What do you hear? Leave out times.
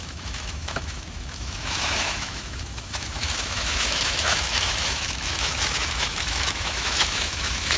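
Leaves and twigs of shrubs rustling as young shoots are picked by hand, in uneven surges, with an occasional sharp click.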